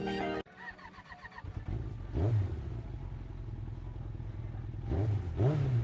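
Motorcycle engine running, revved once about two and a half seconds in and then three times in quick succession near the end, each rev rising and falling in pitch.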